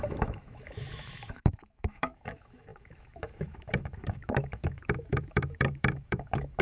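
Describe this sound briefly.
Scuba regulator breathing underwater.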